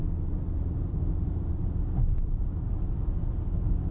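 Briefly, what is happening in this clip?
Steady low rumble of a car's engine and tyres heard from inside the cabin at highway speed.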